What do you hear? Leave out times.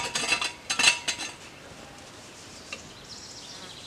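Metal clinking and rattling from a floor jack and a steel jack stand being set under a car.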